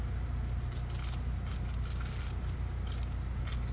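Clay poker chips clicking against one another as a player handles and riffles a stack at the table: a run of light, irregular clicks over a steady low room hum.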